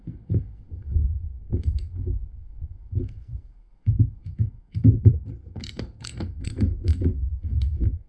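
Small screwdriver clicking and scraping against the metal side plate and small parts of a Penn International II 50T fishing reel: a run of irregular metallic taps and scrapes, thickest and sharpest in the second half.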